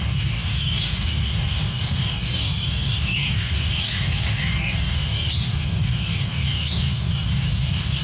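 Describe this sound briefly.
Outdoor ambience: a steady low rumble with many short, high bird chirps scattered throughout.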